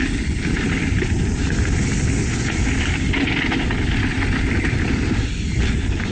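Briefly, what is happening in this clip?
Mountain bike descending a dirt trail at speed: tyres rolling over the dirt and the bike rattling and knocking over bumps, with wind rushing across the camera microphone.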